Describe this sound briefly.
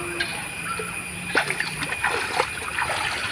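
Shallow stream water splashing and trickling faintly as hands and feet move through it, with a few small splashes.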